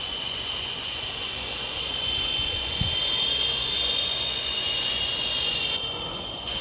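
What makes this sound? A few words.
RC helicopter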